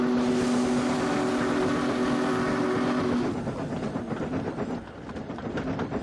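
Steam locomotive whistle sounding one steady chord for about three and a half seconds, then the train running on with a rhythmic clatter.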